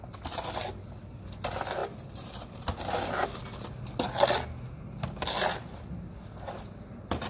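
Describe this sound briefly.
Wet mortar being mixed by hand in a plastic mixing bin.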